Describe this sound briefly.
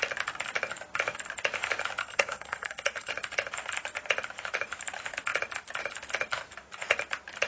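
Fast typing on a CIY Tester68 mechanical keyboard with clicky Outemu Blue switches, XDA-profile PBT keycaps and foam under the plate and PCB: a dense, rapid stream of crisp key clicks at about 100 words a minute.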